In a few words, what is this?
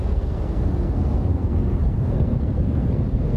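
jet airliner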